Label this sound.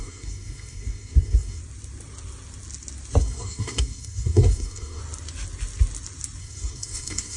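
frying pan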